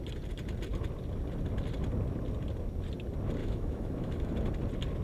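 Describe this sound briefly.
Dryland sled-dog rig rolling fast over a sandy dirt trail behind a husky team: a steady loud rumble with wind on the microphone, and a stream of light rattling and ticking from the rig and the trail.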